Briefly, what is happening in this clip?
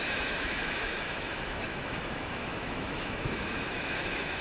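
Steady wash of surf on a shingle beach, with wind over it.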